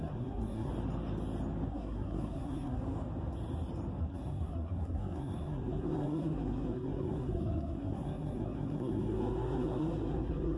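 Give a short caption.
Truck's diesel engine running at road speed, heard inside the cab with steady road noise, the engine note shifting a few times.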